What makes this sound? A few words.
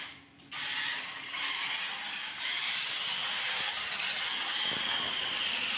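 RC car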